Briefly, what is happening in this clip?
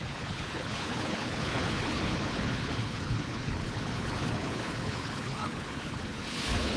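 Small sea waves breaking and washing up a stony beach, swelling and fading.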